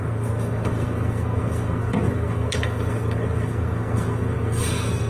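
Two sharp clicks about half a second apart, the first the louder, from hand work on parts in the engine bay, over a steady low hum; a brief soft rustle follows near the end.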